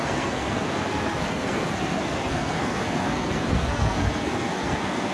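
Ganges River rushing over a rocky bed, a steady hiss of fast, broken water. About three and a half seconds in, a few brief low buffets of wind hit the microphone.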